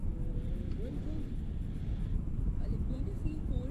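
Wind buffeting an action camera's microphone in tandem paraglider flight, a steady low rush, with muffled voices talking faintly beneath it.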